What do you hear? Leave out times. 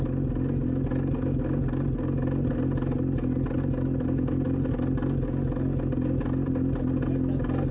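Two-rotor Mazda rotary engine of a Pro Formula Mazda racecar running loud and steady at a constant engine speed.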